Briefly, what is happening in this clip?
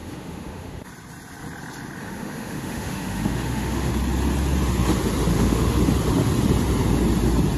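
Land Rover engine running as the vehicle drives.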